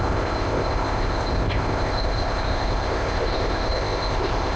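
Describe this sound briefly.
Delta Airbus A330's twin turbofan engines running at taxi power as the airliner taxis close by: a steady rush of jet noise with a constant high whine over a low hum.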